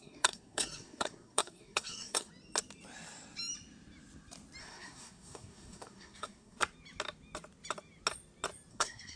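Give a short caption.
Hatchet chopping down the length of an ash bow stave.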